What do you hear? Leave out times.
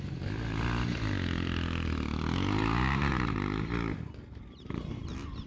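Motorcycle engine revving under load.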